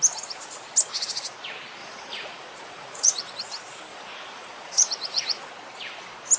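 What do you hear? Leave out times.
Cinereous tit (gelatik batu) singing and calling.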